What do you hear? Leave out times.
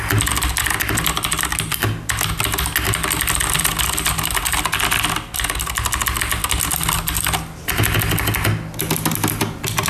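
Fast, continuous typing on an AKKO 3108S full-size mechanical keyboard with Cherry MX Blue switches and PBT double-shot keycaps: a dense stream of clicky keystrokes, broken by a few brief pauses.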